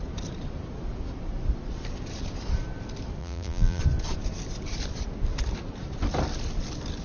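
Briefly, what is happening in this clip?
Scraping and rustling in the bottom of a wooden beehive as debris is cleaned off the hive floor and polystyrene divider boards are moved.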